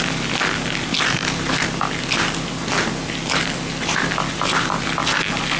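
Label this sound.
footsteps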